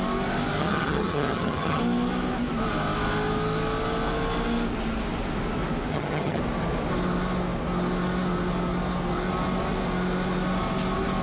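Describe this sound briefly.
1964 Mini Cooper S's BMC A-series four-cylinder engine revving hard under racing load. Its pitch climbs through each gear and drops sharply at the gear changes, several times over.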